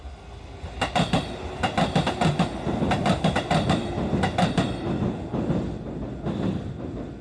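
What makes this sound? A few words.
level crossing, train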